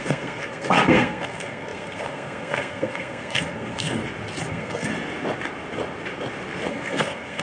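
Knife cuts and the hide being pulled away while skinning a red deer carcass: scattered scrapes, rustles and short clicks, with a louder knock about half a second in.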